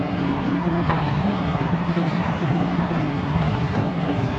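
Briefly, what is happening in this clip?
Steady outdoor noise of wind on the microphone and rushing river water, with a steady low engine hum underneath.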